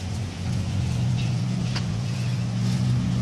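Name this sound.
engine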